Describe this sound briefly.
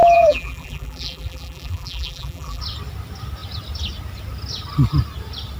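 A dove cooing.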